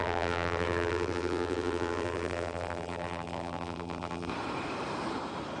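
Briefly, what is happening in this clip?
Narrow-gauge ÖBB class 2095 diesel-hydraulic locomotive hauling passenger coaches past.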